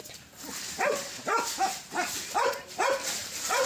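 A dog barking: a run of about eight short barks, roughly two a second, starting about a second in.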